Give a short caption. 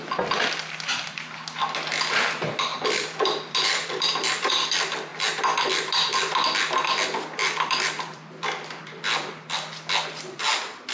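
Hand ratchet on an extension backing out a plate bolt on the motorcycle's transmission mounting.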